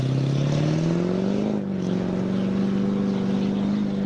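Chevrolet diesel pickup with an aftermarket exhaust accelerating hard from a standstill. The engine note climbs, dips at a gear change just under two seconds in, then holds nearly steady as the truck pulls away.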